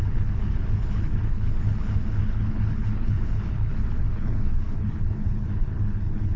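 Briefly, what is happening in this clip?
Scania OmniLink city bus driving: a steady, loud low rumble from its engine and running gear.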